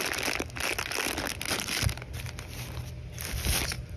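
Plastic packaging and shopping bags crinkling as they are handled, dense for about two seconds, then dropping to faint rustles.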